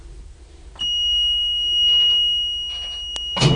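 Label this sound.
truck engine starter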